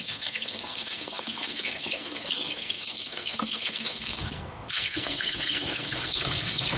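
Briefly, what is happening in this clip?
Molten aluminium pouring into water, a steady hiss with fine crackling as the metal hits and quenches.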